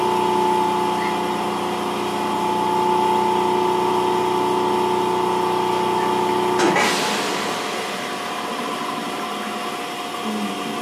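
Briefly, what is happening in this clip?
Onboard running sound of a Hiroden 3900-series tram fitted with a Toyo Denki SiC inverter: a steady electric whine from the traction equipment.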